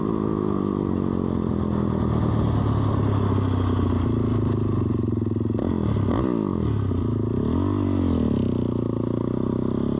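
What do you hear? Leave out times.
ATV engine running.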